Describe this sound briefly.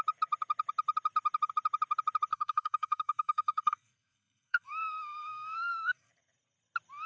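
Lure-call recording of the bawangan paddy-field bird.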